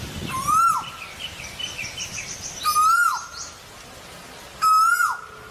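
Male Asian koel calling: three loud fluty whistles about two seconds apart, each sliding up and then dropping steeply. A smaller bird chirps in quick, higher notes between the first two calls.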